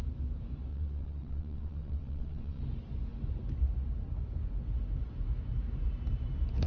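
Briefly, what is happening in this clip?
A car driving along a city street: a steady low rumble of road and engine noise.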